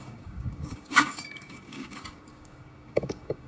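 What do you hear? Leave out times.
Chopsticks and a wooden spatula knocking and scraping against a nonstick frying pan as a pizza is cut apart: scattered clicks and taps.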